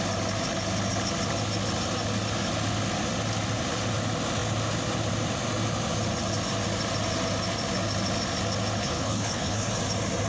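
Tractor engine driving a wheat thresher through its power take-off, running steadily under load with the thresher's drum whirring as straw is fed in. It is a continuous drone with a low hum that pulses slightly.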